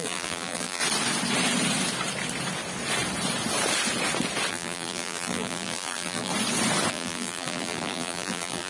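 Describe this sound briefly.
Footsteps through dry leaf litter and undergrowth: irregular crunches and snaps of leaves and twigs, with vegetation rustling as it is brushed aside.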